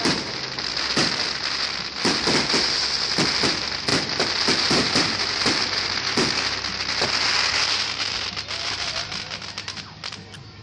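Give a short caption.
Aerial fireworks shells bursting in a rapid, irregular run of sharp bangs over a continuous crackling hiss.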